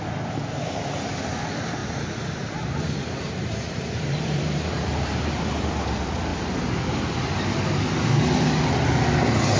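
Slow street traffic passing close: car and pickup engines running, with tyre noise on wet pavement, louder near the end as a pickup truck rolls by.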